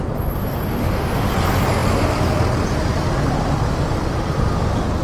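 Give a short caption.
Large tour coach passing close by in the street.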